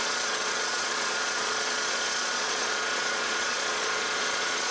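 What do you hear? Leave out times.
2021 Iseki five-row rice transplanter running steadily as it drives through a flooded paddy, its engine and planting mechanism heard at close range with a steady whine over the noise.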